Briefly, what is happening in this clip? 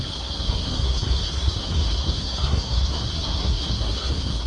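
Insects calling.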